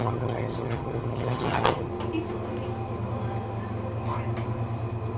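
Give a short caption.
Inside a Leitner 3S gondola cabin being carried slowly through the station: a steady low hum from the station machinery.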